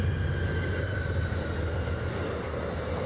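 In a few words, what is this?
train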